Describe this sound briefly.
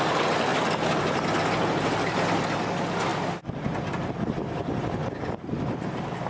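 Engine of a 1950s Ford 4x4 pickup running as it drives up a gravel road, heard from inside the cab as a steady low drone with tyre and road noise. The sound drops out briefly a few times.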